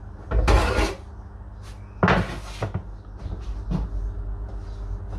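Metal baking tray knocking and clattering on a wooden worktop as it is handled: two loud knocks about a half and two seconds in, then lighter taps and rubbing.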